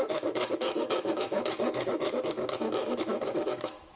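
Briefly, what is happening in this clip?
A spade drill bit cutting a half-inch hole through a plastic bucket lid: a loud, rasping scrape with a fast, even rhythm from the turning bit.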